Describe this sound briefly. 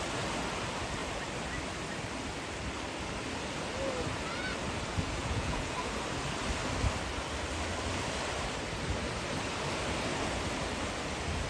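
Small sea waves breaking and washing through knee-deep shallows, a steady rushing surf.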